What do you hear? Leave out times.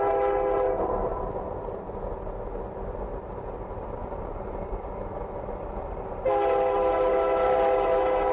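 Union Pacific freight locomotive's multi-note air horn sounding two long blasts for a road grade crossing.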